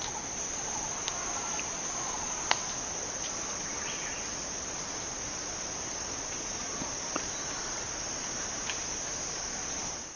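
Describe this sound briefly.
Steady, shrill drone of an insect chorus running without a break, with a few faint clicks.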